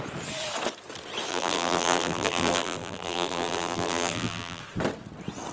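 Traxxas Slash 4x4 VXL RC short-course truck driving hard on a loose dirt-and-gravel track: its brushless Velineon motor whines as the throttle comes on and off, with the tyres scrabbling and spraying gravel. The sound swells and fades several times as the truck passes.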